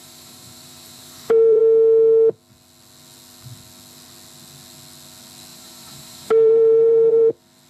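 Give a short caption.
Telephone ringback tone over the studio phone line.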